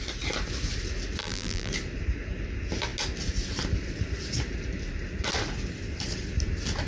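Cardboard puzzle cards being handled: picked up, shuffled and set down, giving scattered light taps and rustles a second or so apart, one a little louder about five seconds in.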